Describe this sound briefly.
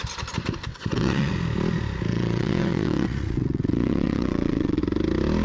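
Dirt bike engine revved hard under load as the bike is ridden through a deep rut, its pitch rising and falling repeatedly.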